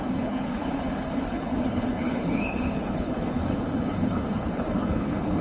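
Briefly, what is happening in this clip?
Electric passenger train in a station.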